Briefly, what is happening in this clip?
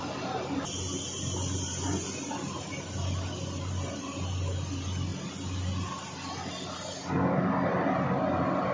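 French fries deep-frying in a kadai of hot oil, sizzling steadily. The tone of the sizzle shifts abruptly a few times.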